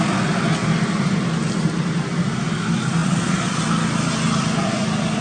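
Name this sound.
vehicle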